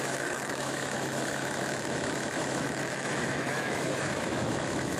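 Motorboat engine running steadily at speed under loud rushing of wind and water, with a higher, slightly wavering whine above it.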